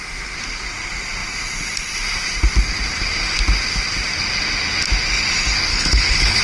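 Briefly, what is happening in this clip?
Skis hissing and scraping over snow on a downhill run, with wind gusting on the microphone and a few sharp clicks.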